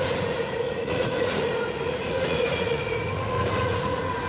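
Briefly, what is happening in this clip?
Double-stack container train rolling past.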